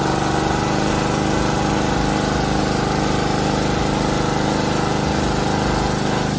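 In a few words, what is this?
car engine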